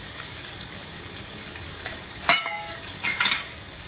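Sliced onions frying in ghee in a nonstick pan, a steady sizzle as a spatula stirs them. About two and a half seconds in comes a sharp clink with a short ring, and a second clatter about a second later.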